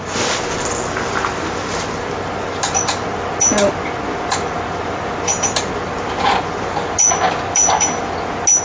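Scattered sharp clicks and light knocks off-camera as room lights are switched on and someone moves about, over a faint steady background hum.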